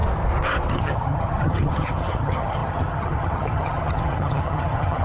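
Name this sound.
dog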